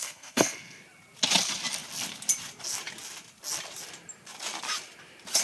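Trampoline being bounced on: the mat and its coil springs give a series of short thumps and creaks, one with each jump, with a sharp knock about half a second in.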